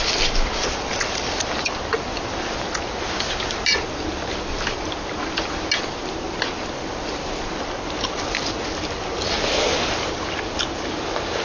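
A person chewing and crunching mouthfuls of spicy pork and vegetable wrap close to the microphone, with scattered small crunches and mouth clicks.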